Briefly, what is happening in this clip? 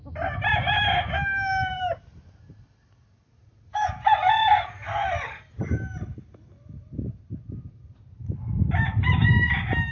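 Gamecock crowing.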